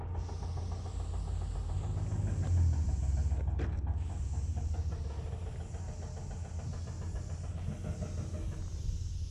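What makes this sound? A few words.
spray paint can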